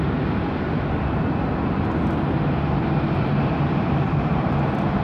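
Airbus A350-900's Rolls-Royce Trent XWB turbofan engines at high thrust as the airliner climbs away after takeoff: a steady jet rumble with a low drone underneath.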